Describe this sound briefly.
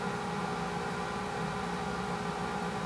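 Steady drone of several held tones over a hiss.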